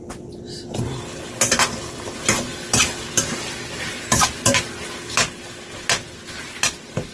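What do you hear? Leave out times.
Chicken pieces sizzling in oil in a stainless steel pot.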